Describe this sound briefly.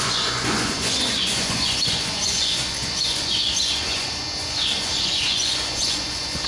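Small birds chirping over and over, with the soft footfalls of a horse walking in deep arena dirt.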